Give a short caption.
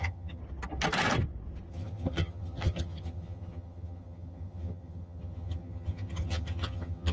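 Scattered short knocks and scrapes of parts and tools being handled during an arbor press rebuild, about eight in all.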